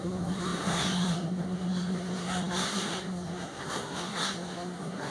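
Soft swishing and splashing of water as a silk scarf is pushed down and worked into a plastic tub of alum solution, coming in several gentle swells over a steady low hum.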